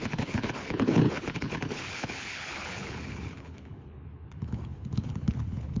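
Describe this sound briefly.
Fireworks shot up from the ground in rapid volleys, a dense run of launch thumps, pops and crackling bursts.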